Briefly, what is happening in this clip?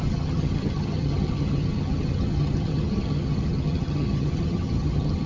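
Cabin noise of an Airbus A320neo taxiing: a steady low rumble from the Pratt & Whitney PW1100G geared turbofans at taxi power and the landing gear rolling on the taxiway, with a faint steady whine above it.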